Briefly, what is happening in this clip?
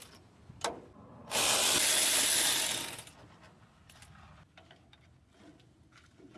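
Metal tools and parts clinking and rattling at a van's front wheel hub.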